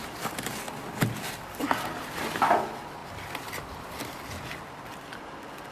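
Scissors snipping through potato stems several times, cutting the plant's top growth off at the soil, amid rustling leaves.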